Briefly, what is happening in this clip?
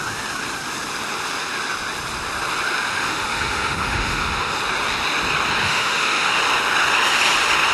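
SkyLine Titanium Volcano ground fountain firework burning with a steady hiss that grows gradually louder as the flame turns into a spark shower.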